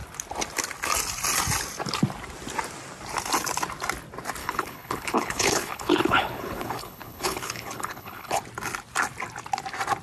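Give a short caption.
Wet tearing and crunching as a seal carcass is butchered by hand and knife, flesh pulled and cut away from the ribs and spine. The sounds come in irregular bursts with sharp cracks.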